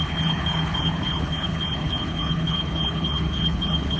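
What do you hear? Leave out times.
Low-profile tunnel-segment carrier train driving slowly.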